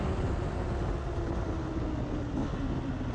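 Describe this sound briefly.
Enduro motorcycle engines revving and accelerating.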